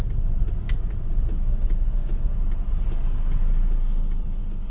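Steady low rumble of a car driving, heard from inside the cabin, with a few light clicks here and there.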